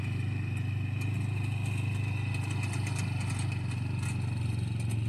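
ATV engine running steadily at low speed while it tows a trailer-mounted sprayer, with a steady high whine over the low engine hum.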